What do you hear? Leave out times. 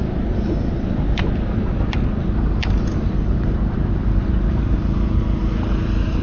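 Wind buffeting the microphone over a low rumble of water and boat, with a faint steady hum and a few sharp ticks scattered through.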